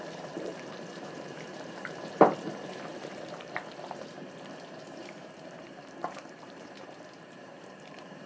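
Thick rice porridge bubbling at a boil while a wooden spatula stirs it, with one sharp knock about two seconds in and a few lighter taps later.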